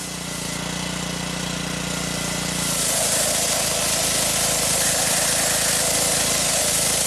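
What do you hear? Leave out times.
Petrol-engine pressure washer running steadily, with the hiss of its water jet rinsing a car wheel.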